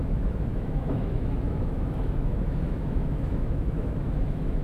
Maastunnel, Deelgemeente Centrum, Niederlande - moving upwards with old escalator
trip with escalator in the tunnel, leaving the tunnel with a bike. binaural recording with sound man okm klassik II.